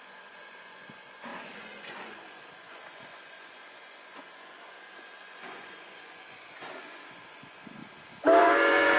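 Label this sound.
steam whistle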